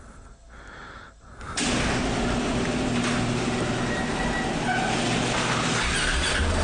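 Garage door opener running as the door rolls up: a steady mechanical noise that starts suddenly about one and a half seconds in. Near the end the KTM 690 supermoto's single-cylinder engine fires for its first start and settles into a low, pulsing idle.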